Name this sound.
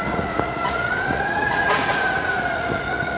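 siren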